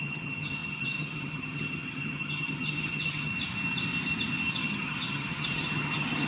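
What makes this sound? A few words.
engine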